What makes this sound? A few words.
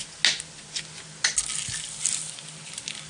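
eyeshadow scraping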